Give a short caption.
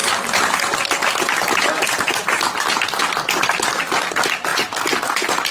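Applause from a roomful of people.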